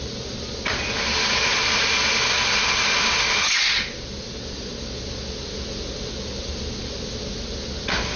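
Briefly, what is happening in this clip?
Compressed air hissing from a blow gun held to the forward clutch feed hole of a Ford C6 transmission pump, air-applying the forward clutch so its clearance can be read on a dial indicator.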